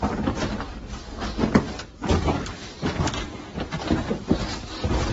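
Irregular scraping, rustling and soft knocks of people clambering through a narrow rock cave passage.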